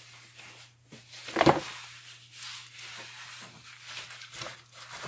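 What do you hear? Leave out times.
Large rolled diamond-painting canvas being unrolled and pressed flat on a tabletop: soft rustling and crinkling of the sheet.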